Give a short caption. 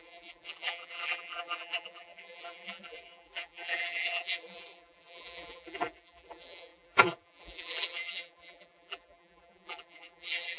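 Height gauge scriber scraping across a blued steel bar, marking out hole positions, in short rubbing strokes. Now and then a sharp metal knock as the bar or gauge is shifted on the cast-iron base.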